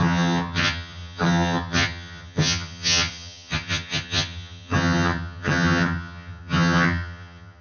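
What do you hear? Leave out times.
Beatboxing: mouth-made kick drums, snares and hi-hat sounds in short uneven phrases, with a few deep kicks, each stroke echoing through a large hall.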